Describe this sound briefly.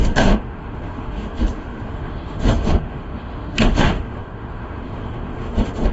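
Steady wind and rolling noise from a moving e-bike, picked up by a camera mounted on the bike, with about six short, sharp knocks and rattles spread through it.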